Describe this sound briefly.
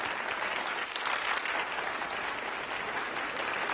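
Theatre audience applauding: a few scattered claps.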